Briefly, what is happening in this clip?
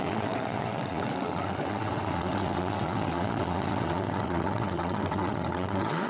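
Pro Outlaw 632 drag-racing door cars, naturally aspirated 632-cubic-inch big-block V8s, running at full throttle on the strip.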